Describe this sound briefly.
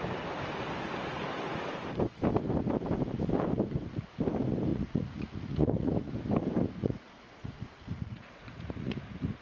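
Muddy, silt-laden water pouring off a rock ledge and rushing over boulders: a steady rush.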